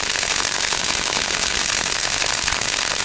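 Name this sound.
gunfire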